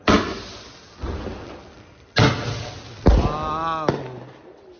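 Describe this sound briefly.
Aerial fireworks bursting overhead.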